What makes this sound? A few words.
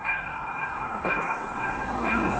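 crossing bell, train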